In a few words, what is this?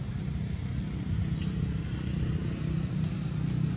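engine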